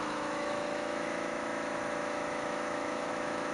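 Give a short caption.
Mamod SE3 superheated twin-cylinder toy steam engine running steadily on live steam.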